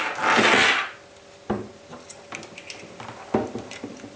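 Hands handling a hard drive and a SATA-to-USB adapter: about a second of rustling and scraping, then two short plastic-on-metal knocks as the adapter is fitted to the drive's connector, roughly two seconds apart.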